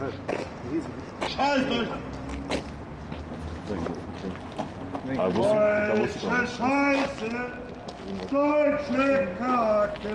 COUCOU LES NAUFRAGES ! fuck your brain - fuck your brain
COUCOU LES NAUFRAGES !